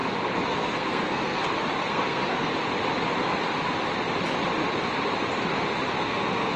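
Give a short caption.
Shallow rocky river rushing steadily over stones.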